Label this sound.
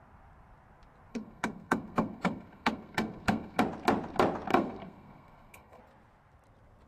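hammer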